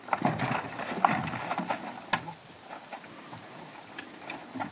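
Plastic buckets, milk jugs and feed sacks full of cans knocking and rattling on a walking horse's saddle, a noisy load hung on a green horse to desensitize it. The clatter is loudest over the first two and a half seconds, with a sharp knock about two seconds in, then it thins to scattered knocks.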